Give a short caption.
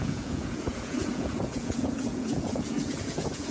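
Passenger carriage of a steam-hauled train running at speed, heard at the window: a steady rumble of wheels on rails with wind rushing over the microphone.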